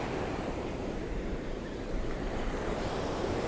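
Surf breaking and washing up a sandy beach in a steady rush, with wind buffeting the microphone in a low rumble.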